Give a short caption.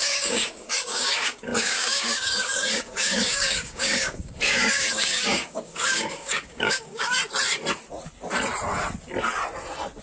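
A litter of three-week-old Yorkshire piglets nursing at their sow: a busy jumble of pig grunts and squeals in rapid short bursts that goes on without a break.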